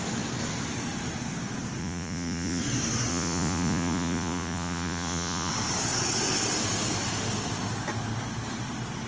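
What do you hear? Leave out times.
Fire engine pulling out of its station.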